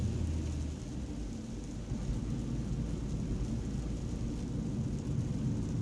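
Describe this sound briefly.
Car engine and tyre noise heard from inside the cabin as the car pulls away from a stop.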